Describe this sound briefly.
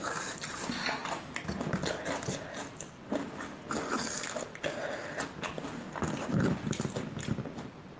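Crisp pani puri shells crunching as they are bitten and chewed close to the microphone.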